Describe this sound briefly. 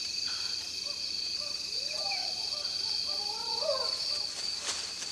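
Night insect chorus: crickets trilling steadily at a high pitch. Now and then short rising hoot-like calls from an unseen animal cut through, a handful of times, with a few faint clicks.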